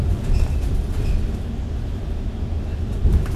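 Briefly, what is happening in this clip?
Cabin noise of a MAN A95 double-decker bus cruising on an expressway: a steady low rumble of engine and tyres.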